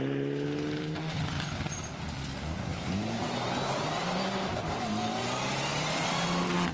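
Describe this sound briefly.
Rally car's engine revving hard as it accelerates along a gravel stage, the pitch climbing and dropping back at each gear change, with a hiss of tyres spraying gravel.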